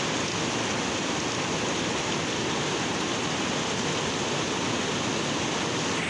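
Steady rush of a fast-flowing river pouring over rocks and rapids.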